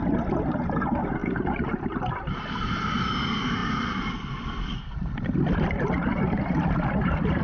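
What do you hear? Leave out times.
A scuba diver breathing through a regulator underwater.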